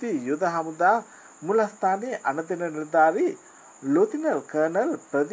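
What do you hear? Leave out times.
A voice narrating in Sinhala, with two short pauses, over a steady high-pitched whine.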